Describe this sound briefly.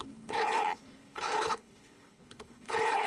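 Lathe tool bit scraping graduation lines into a metal cross-feed dial blank, each line cut with a brief rasping scrape as the tool is drawn across the work.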